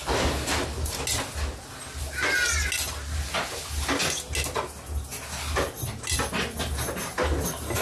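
Samsung EcoBubble front-loading washing machine on a cotton wash, its drum tumbling wet laundry: a steady low motor hum under irregular clicks and clinks as the load turns and drops.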